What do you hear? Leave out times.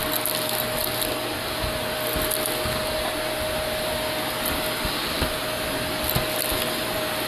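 Shark Navigator upright vacuum running steadily on a hard floor, its motor giving a constant whine. Short sharp ticks and crackles come in scattered clusters as grit and crumbs are sucked up the hose.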